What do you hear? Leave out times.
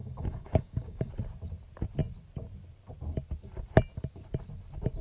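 Kayak paddle strokes: a busy clatter of irregular knocks from the paddle working against the kayak, with splashing water.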